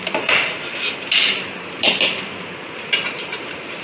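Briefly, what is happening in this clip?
Small metal parts and a sheet-metal robot chassis plate with DC motors mounted on it, clinking and knocking as they are handled and set against the wooden table.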